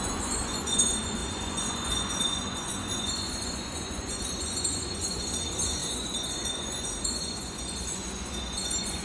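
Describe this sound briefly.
Bells on a grazing flock of sheep ringing and clinking continuously as the sheep move and feed, with a low rumble of wind on the microphone.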